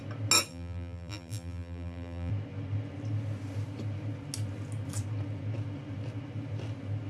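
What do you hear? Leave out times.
Close-up mouth sounds of chewing lettuce wraps with chicken.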